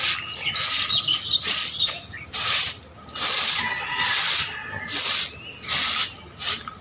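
Short hand broom swishing over wet cow-dung slurry, spreading a dung wash across the ground in repeated strokes, a little more than one a second.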